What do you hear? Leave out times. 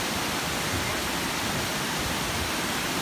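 Waterfall water pouring down rock and splashing below, a steady rushing sound.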